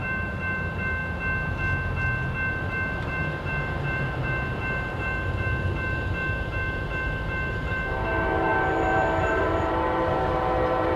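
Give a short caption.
Nathan K5LA five-chime horn on a Kansas City Southern ES44AC locomotive. It sounds first as a fainter steady chord.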